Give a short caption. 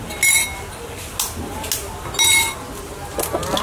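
Chickens clucking.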